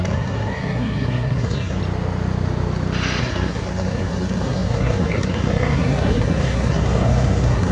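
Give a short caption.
BK 117 air rescue helicopter approaching, its rotor and twin turbines growing steadily louder.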